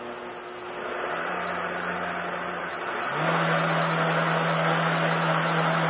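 Countertop blender blending a thick muffin batter of oats, banana, egg and milk. The motor steps up in speed about a second in, and again, louder, about three seconds in, then runs steadily at high speed.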